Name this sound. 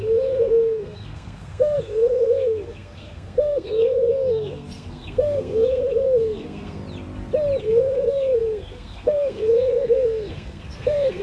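dove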